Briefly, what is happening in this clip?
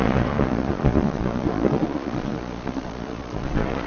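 Thunderstorm.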